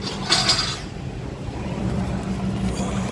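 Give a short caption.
Vehicle engine running with a steady low hum, split by abrupt cuts.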